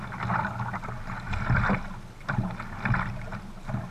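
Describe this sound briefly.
Paddle strokes in flat water from sprint canoes under way.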